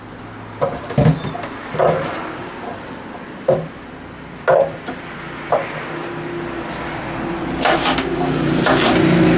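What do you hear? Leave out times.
Kitchen knife chopping ginger and carrots on a wooden cutting board.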